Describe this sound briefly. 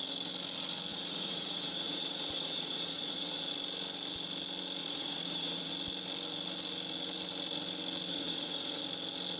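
Miniature hot air Stirling engine running steadily, a continuous even mechanical hum from its small piston and flywheel.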